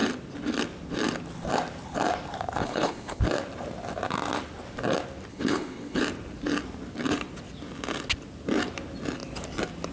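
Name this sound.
clay crunching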